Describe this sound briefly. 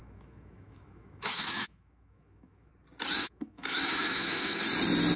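Power drill running in repeated bursts, boring pilot holes in wooden boards.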